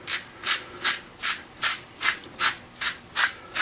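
Hand salt grinder being twisted to grind sea salt over steaks, a steady run of short, scratchy grinding strokes at about three a second.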